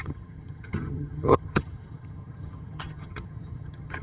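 Basketball thudding on an outdoor court: several separate bounces and hits, the loudest about one and a half seconds in.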